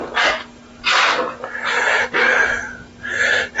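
A series of faint breaths, soft puffs about a second apart.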